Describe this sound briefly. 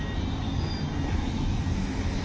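Steady rumble of road traffic passing on a busy road, with no distinct single events.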